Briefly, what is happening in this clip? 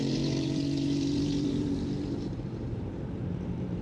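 Road traffic and vehicle engines on a busy city road.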